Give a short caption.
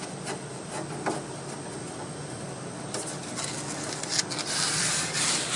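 A few light clicks.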